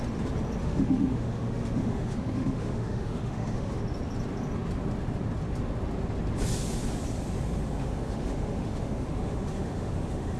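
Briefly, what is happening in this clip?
Heavy-truck-based motorhome driving, its engine and road noise a continuous low rumble.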